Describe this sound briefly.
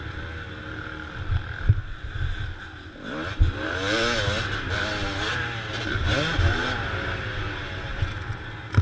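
Dirt bike engine being ridden hard, revving up and dropping back over and over as the throttle opens and closes. Sharp knocks and clatter now and then from the bike over the rough track.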